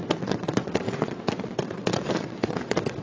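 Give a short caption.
Large professional fireworks display.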